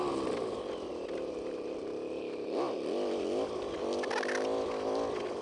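Harley-Davidson V-twin engine running at low speed over cobblestones, its pitch rising and falling unevenly, with a brief clatter about three and a half seconds in.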